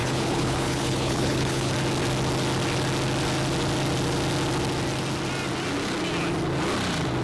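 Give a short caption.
Drag race car engines idling loudly.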